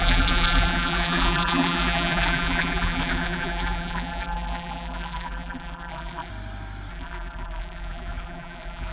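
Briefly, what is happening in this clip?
Massey Ferguson 385 tractor's diesel engine running steadily under load while pulling a tine cultivator through the soil.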